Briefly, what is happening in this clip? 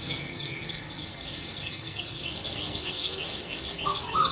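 Several birds calling outdoors: scattered chirps and rapid high trills.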